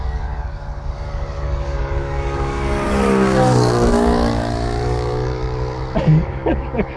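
Saito FA-125 four-stroke glow engine of a large radio-control P-40 model passing overhead. The engine note swells to its loudest about three and a half seconds in, then drops in pitch and fades as the plane goes by.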